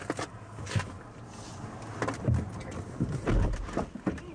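Knocks, thumps and rustling of people climbing into a car's back seat and handling lidded ice cream cups: about nine separate hits, the heaviest a low thump about three and a half seconds in.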